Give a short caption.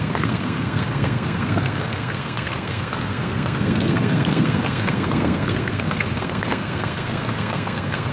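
Steady rain with a dense patter of drops.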